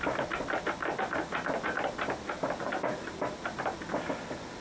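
Quick, irregular run of small metallic clicks and clinks, about five a second, from a British Seagull outboard's propeller and its fittings being handled and worked onto the propeller shaft.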